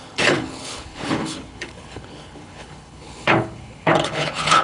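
Sheet-metal side panel of a garden tractor's hood being fitted back on by hand: a few separate metal clanks with a short ring, then a quicker run of knocks and rattles near the end.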